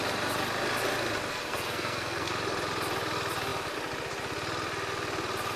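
KTM RC 390's single-cylinder engine running at low, steady revs, with an even, rapid pulse.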